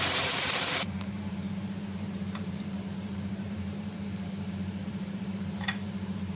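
Steady hiss of a wok of catfish and eggplant cooking on the stove, cut off abruptly about half a second in. After it a quieter steady low hum runs on, with a couple of faint ticks.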